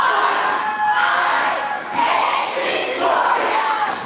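A cheerleading squad shouting a chanted cheer in unison, in four loud phrases about a second apart.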